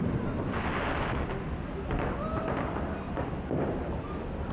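Aerial fireworks shells bursting: a loud bang at the start and another near the end, with a third bang and smaller pops and crackles between them. Faint crowd voices underneath.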